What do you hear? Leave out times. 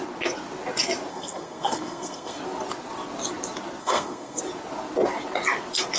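Close-miked eating sounds: a soft bread bun torn apart by hand and chewed, heard as irregular sharp crackles and clicks.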